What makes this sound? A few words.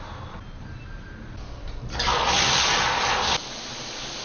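shower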